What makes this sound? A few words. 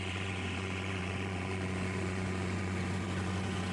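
tractor engine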